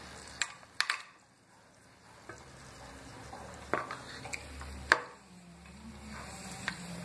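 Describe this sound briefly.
Dried tube-shaped papad (fryums) frying in hot oil in a pan: a steady sizzle, with several sharp clinks against the pan.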